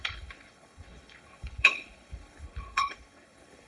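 Metal spoon clinking against a dish twice, each strike ringing briefly. Between the strikes are softer low thumps and mouth sounds of eating.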